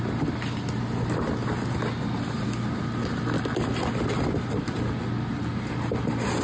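A cardboard fireworks shell box being handled and opened: scattered light taps and scrapes of cardboard, with a brief louder scrape near the end as the box comes open, over a steady low hum.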